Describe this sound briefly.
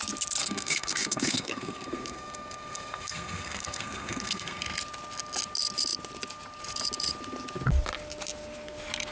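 Hands working small parts, tubing and wiring into a model jet's fuselage while a fuel tank is fitted: scattered rustling, tapping and clicking, with a faint steady hum underneath.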